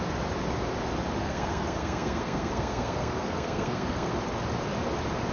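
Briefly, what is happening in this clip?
Crickets trilling steadily at a high, even pitch over a steady low rushing background noise.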